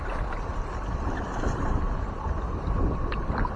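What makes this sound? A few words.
river water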